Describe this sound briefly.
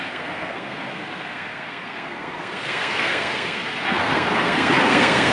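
Surf breaking on a sand beach.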